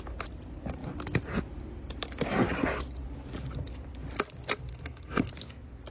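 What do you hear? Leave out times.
A utility knife slicing through packing tape along the seam of a cardboard shipping box.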